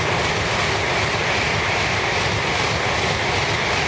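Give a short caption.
Tokaido Shinkansen bullet train passing through the station at high speed without stopping.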